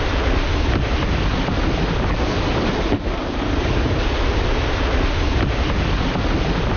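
Wind buffeting a moving action camera's microphone, over the steady hiss of water spraying off a wakeboard as it skims across a lake.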